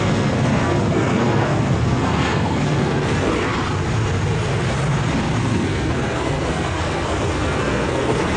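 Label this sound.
airplane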